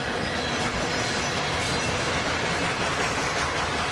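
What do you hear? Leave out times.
N-scale model freight cars rolling past on track: a steady, dense clatter of many small wheels on the rails.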